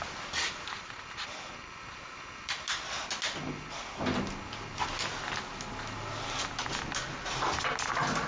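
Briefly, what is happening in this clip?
Clicks, rattles and a couple of dull clunks inside a small elevator car.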